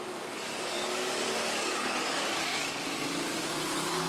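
A motor vehicle engine running, getting louder over the first couple of seconds and again near the end.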